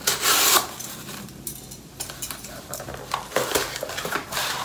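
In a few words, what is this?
packaging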